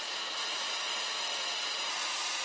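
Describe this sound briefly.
Handheld gas-canister torch burning with a steady hiss, its flame playing into a ceramic crucible to melt silver.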